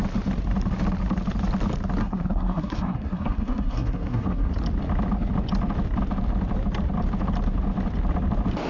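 Rumble and rattle of a loaded fishing cart rolling over pavement, with many small clicks and clatters from the gear. About eight and a half seconds in it cuts to the steady wash of ocean surf.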